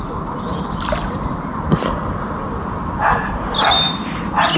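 Small birds chirping in short, high calls over a steady outdoor background, with a few short soft noises in between.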